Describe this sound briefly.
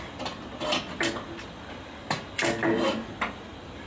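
Irregular metal clanks and knocks as clamps and fittings on a steel wood-bending jig are worked by hand, some strikes ringing briefly.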